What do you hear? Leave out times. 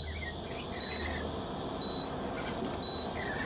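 Induction cooker sounding its error alarm.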